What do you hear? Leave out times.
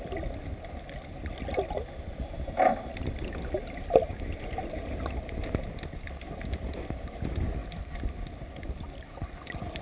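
Muffled underwater noise of water moving around a submerged camera, with a few sharp clicks along the way.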